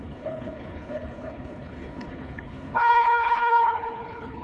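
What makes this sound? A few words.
train horn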